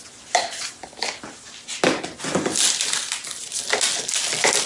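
Hands rummaging in a shipping box: packing material rustling and crinkling, with scattered light knocks as small plastic paint sample jars are handled.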